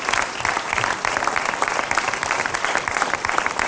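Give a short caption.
Applause from many people, a dense, steady patter of hand claps.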